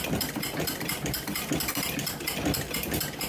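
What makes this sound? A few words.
bat rolling machine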